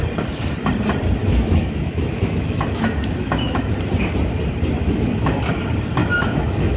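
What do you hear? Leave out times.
Container freight train's wagons rolling past close by.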